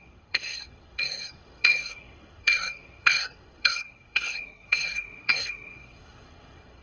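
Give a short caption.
Sharpening stone stroked along a steel axe blade.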